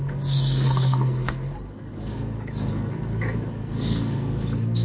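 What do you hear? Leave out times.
Jeep Wrangler's engine running at low revs, heard from inside the cabin as it crawls over a trail obstacle.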